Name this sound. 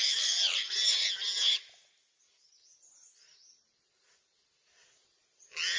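wild boar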